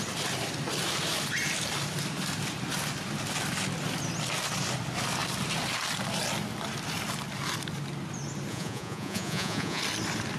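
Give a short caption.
Macaque tearing and chewing a green fruit amid dry leaves: irregular crisp rustles and crunches, over a steady low hum.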